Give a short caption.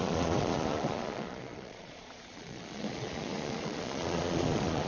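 Sea waves washing onto the shore.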